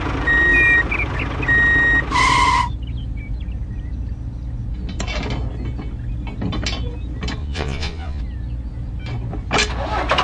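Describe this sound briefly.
Model tractor engine running with a reversing alarm beeping, cut by a short, loud two-note tone. The engine drops away, and small sharp clicks come from the metal bolt-and-ring hitch of the model tractor being unhooked by hand.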